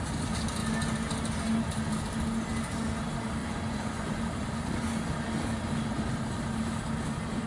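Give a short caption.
Freight train cars rolling past at a grade crossing: a steady rumble and clatter of steel wheels on rail, with a constant low hum underneath.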